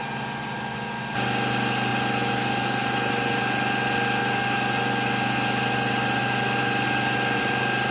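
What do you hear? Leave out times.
Tronxy P802MA 3D printer's stepper motors whining steadily as the Z axis lowers the nozzle toward the bed during auto-homing.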